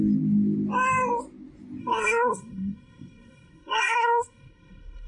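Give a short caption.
Domestic cat meowing repeatedly.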